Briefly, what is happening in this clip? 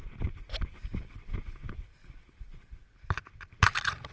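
A runner's footfalls on a leafy forest trail, heard close up from a body-worn camera.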